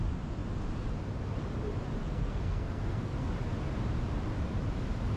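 Steady rush of ocean surf breaking at the mouth of a sea cave, heard from inside the cave.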